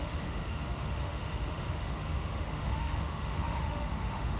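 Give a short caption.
Running noise of a JR 719 series electric train heard from inside the passenger car as it travels through a tunnel: a steady, loud rumble and rush of wheels and air.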